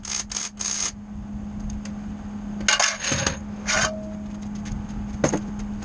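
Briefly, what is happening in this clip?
Arc welding on a steel unistrut frame.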